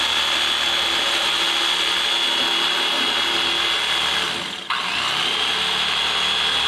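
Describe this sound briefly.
Electric carving knife running, its small motor whining steadily as the reciprocating blades saw through a foam sheet.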